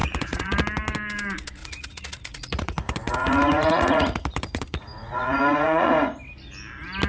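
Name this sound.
cow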